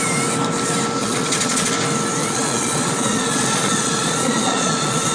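Small electric motors and plastic gearing of a remote-control LEGO dump truck whirring as it drives, with a faint whine that rises and falls with speed. A quick run of clicks comes about one and a half seconds in.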